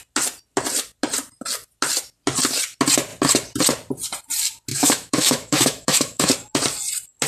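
Cake batter being scraped out of a plastic mixing bowl into a baking pan: short scraping strokes against the bowl's side, repeated about three times a second.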